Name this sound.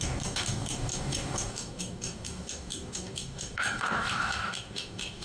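kitchen timer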